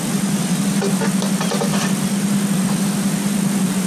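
Wire cutters snipping off wire ends: a quick run of about five sharp clicks a second in, over a steady low hum.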